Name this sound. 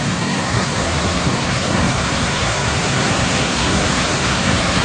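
river water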